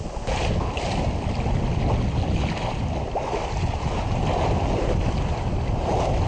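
Wind buffeting the microphone over the rush of water along a sailboat's hull as it sails close-hauled through open-ocean swells. Louder rushes of water come about half a second in and twice more near the end.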